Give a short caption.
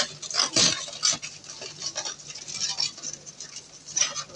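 Longhorn beetles inside a plastic container, giving irregular short scratchy rasps and clicks: legs and bodies scraping on the plastic and on each other.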